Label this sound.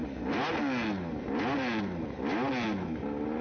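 motorcycle engine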